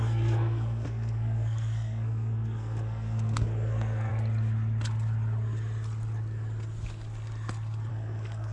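A steady low droning hum, engine-like and unchanging in pitch, under the footsteps and scuffs of a hiker on granite, with a few sharp knocks of boots or hands against rock.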